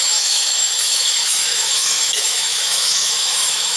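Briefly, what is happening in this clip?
Forest ambience: a steady high insect drone.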